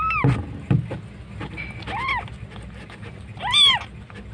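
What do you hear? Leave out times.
Newborn kitten mewing.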